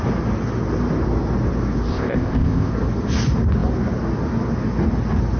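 Low, steady rumble inside a Hankyu train car at a station, with a few low knocks and a short hiss about three seconds in.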